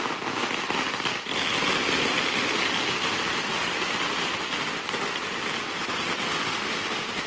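A string of firecrackers going off in a rapid, continuous crackle, loud and unbroken.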